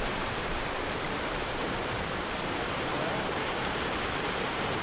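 South Platte River rushing steadily over rocks and riffles: an even, unbroken rush of water.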